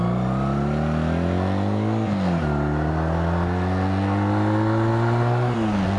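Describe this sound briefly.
2005 Honda Rebel 250's air-cooled parallel-twin engine pulling away and accelerating up through the gears.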